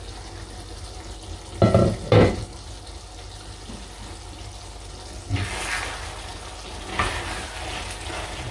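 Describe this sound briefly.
A wooden spoon stirs thick pork stew in an enamelled cast-iron Dutch oven, with irregular scraping strokes and a few knocks against the pot.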